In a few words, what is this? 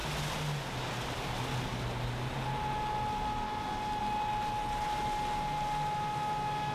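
boat horn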